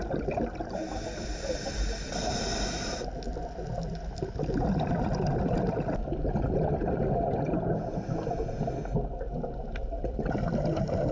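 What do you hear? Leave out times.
Underwater sound picked up by a diver's camera.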